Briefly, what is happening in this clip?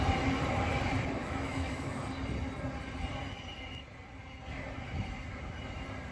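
Container wagons of a long freight train rolling past on the rails, wheels rumbling, with a steady metallic wheel squeal as the train comes off a curve.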